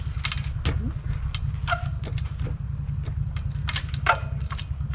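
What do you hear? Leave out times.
24-inch Echo trials bike being hopped on its back wheel: a string of sharp clicks and knocks from the tyres, chain and frame as it bounces and lands.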